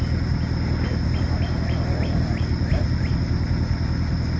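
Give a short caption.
1947 Chrysler Town & Country's 323 ci L-head straight-eight idling steadily. Over it is a steady insect drone.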